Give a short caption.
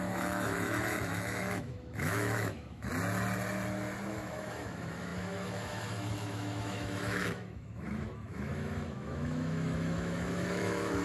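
Monster truck engine revving hard in repeated bursts, its pitch climbing and falling again and again as the truck spins and charges around the dirt arena. The sound drops away briefly a few times between bursts.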